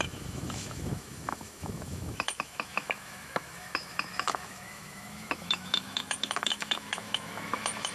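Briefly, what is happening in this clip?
Rounded fieldstones clinking and knocking against one another as they are set by hand into a stone paving bed.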